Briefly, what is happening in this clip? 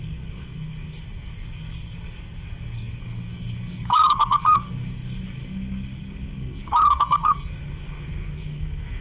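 Zebra dove cooing.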